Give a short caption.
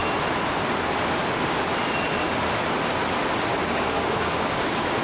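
Waterfall running, a steady, even rush of falling water, with a few faint bird whistles now and then.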